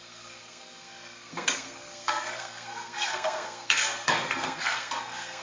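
A utensil clinking and scraping against a small pan, a run of clatters starting about one and a half seconds in, loudest around the middle.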